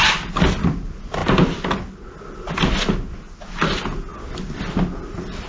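Wide flat paintbrush dragging acrylic paint across paper, a short swish with each stroke, about a second apart.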